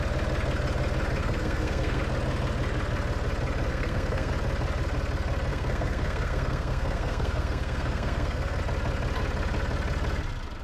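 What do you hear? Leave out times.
Tractor engine running steadily and close by as the tractor is driven, with an even, rapid firing pulse.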